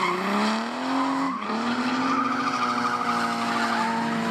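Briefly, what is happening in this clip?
Old Mercedes-Benz saloon drifting: the engine revs drop and climb again several times between long stretches held high, over continuous tyre squeal.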